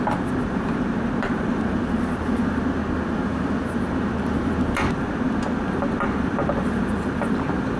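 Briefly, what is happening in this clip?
Irregular light metallic clicks, a dozen or so, some in quick pairs, from a T-handle 3/16-inch Allen wrench turning and re-seating in the bolts that fasten a running board to its bracket, over a steady low background hum.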